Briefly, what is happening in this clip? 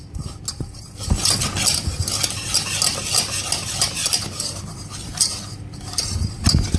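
Wire whisk beating egg yolks and corn flour in a metal saucepan: fast, continuous clicking and scraping of the wires against the pan's sides and bottom, with a few short pauses.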